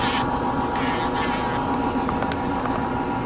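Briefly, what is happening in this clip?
Electric nail drill unit with dust-extraction suction running with a steady hum and whine, with a few light clicks over it.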